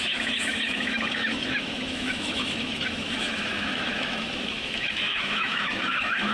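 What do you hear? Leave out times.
Birds calling in bare winter trees.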